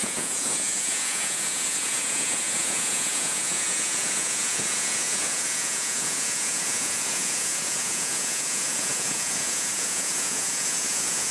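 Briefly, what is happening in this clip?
Hypertherm Powermax 105 plasma torch cutting 20 mm mild steel pipe.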